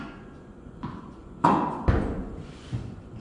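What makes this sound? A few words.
tennis racket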